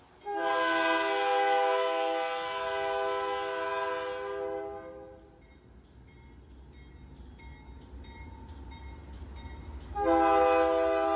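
Diesel freight locomotive's air horn sounding for a grade crossing: a long blast of several tones at once, then a second blast starting near the end. Between the blasts the locomotive's low engine rumble grows as the lead unit reaches the crossing.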